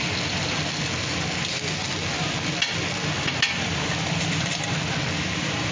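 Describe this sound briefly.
Dosas sizzling on a hot flat steel griddle, with a few sharp metal clinks and scrapes as the potato masala filling is spooned on and spread with a spatula.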